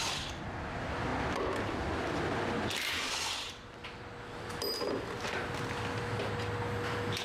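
Air impact wrench run in three short bursts, each under a second and a few seconds apart, working on engine bolts. Between the bursts are clinks and knocks of tools on metal.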